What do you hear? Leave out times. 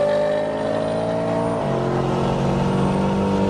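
High-powered car engines at wide-open throttle.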